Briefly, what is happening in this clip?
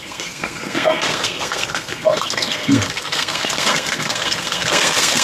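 Food frying in a wok of oil over a wood fire: a steady sizzle with crackling. Chickens cluck briefly several times.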